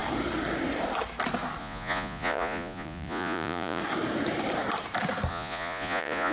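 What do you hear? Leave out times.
Skateboard wheels rolling on smooth concrete, with a few sharp clacks of the board's tail popping, the deck hitting and wheels landing, the last ones as the skater pops toward a concrete ledge.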